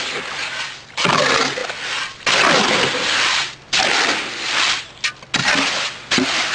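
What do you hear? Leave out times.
A shovel scraping and chopping through wet gravelly concrete mix in a wheelbarrow, in repeated irregular strokes with short pauses between them.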